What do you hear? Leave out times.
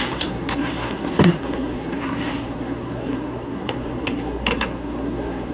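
Small metal desktop computer chassis handled and turned on a desk.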